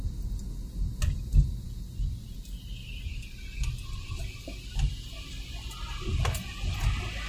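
Low, steady rumble of a car driving in city traffic, heard from inside the cabin, with a few light clicks.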